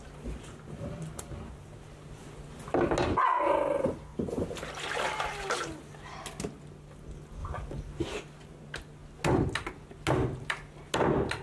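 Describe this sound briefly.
Scattered kitchen knocks and clatters.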